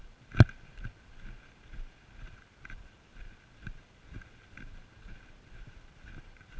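A hiker's footsteps on a grassy trail, about two steps a second, with one sharp click about half a second in.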